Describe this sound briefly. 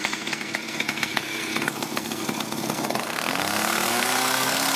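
The single-cylinder two-stroke kit engine of a motorized bicycle, running through a gutted muffler that is practically a straight pipe. It runs steadily at low speed.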